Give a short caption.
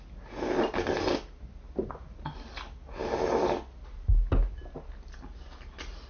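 A person chewing and biting into beef bulalo and ossobuco, with scattered short wet clicks.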